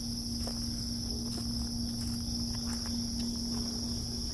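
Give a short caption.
Crickets chirping in a steady, unbroken chorus, with faint footsteps on a gravel and leaf trail.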